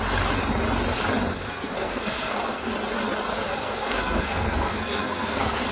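Search-and-rescue helicopter hovering low over the sea: rapid low rotor thudding under a steady rushing noise.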